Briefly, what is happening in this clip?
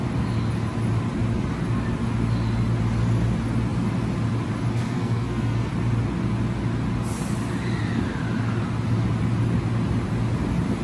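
Tobu Urban Park Line electric commuter train standing at the platform with a steady low hum from its equipment.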